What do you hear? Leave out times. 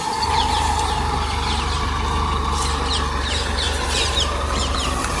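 Car engine idling steadily while birds give repeated short, falling chirps.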